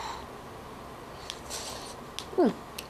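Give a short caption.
A person tasting hot food.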